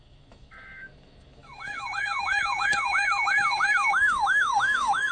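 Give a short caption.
Weather radios receiving an EAS alert on NOAA Weather Radio: short data bursts of the SAME header.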